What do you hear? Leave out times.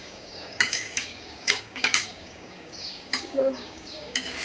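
Metal fork and spoon clinking and scraping against a serving tray as a heap of noodles is tossed and mixed, in irregular sharp clinks.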